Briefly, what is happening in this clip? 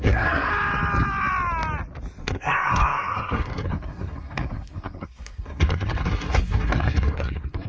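A man shouting outdoors in long, loud calls that fall in pitch. Wind buffets the microphone in between the calls.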